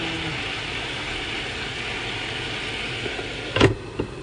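Jenniferoom electric egg steamer steaming, a steady hiss of water boiling under the eggs. Near the end a sharp click cuts it off and the hiss drops away, followed by a second lighter click.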